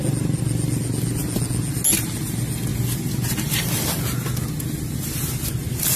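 A hand rummaging inside a clay pot trap sunk in the ground, with one sharp clink against the pot a little over one and a half seconds in and a short scraping rustle near the end, over a low steady hum.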